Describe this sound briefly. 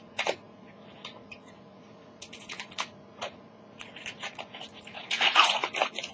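Foil trading card pack wrapper crinkled and torn open by hand.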